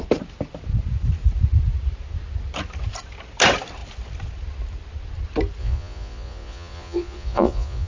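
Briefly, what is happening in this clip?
Wooden poles and sawn planks of firewood being lifted and dropped onto a woodpile, knocking against other wood in irregular sharp clunks.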